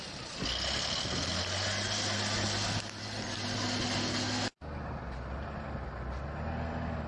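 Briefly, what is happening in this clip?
A John Deere 644G wheel loader's diesel engine running steadily as it pushes snow with a box plow.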